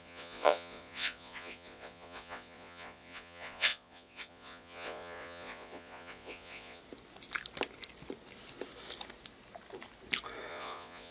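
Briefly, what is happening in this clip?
Close-miked chewing and lip-smacking of a person eating braised chicken adobo and rice by hand.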